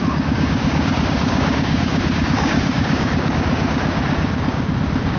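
A boat's engine running steadily, with a low, even throb.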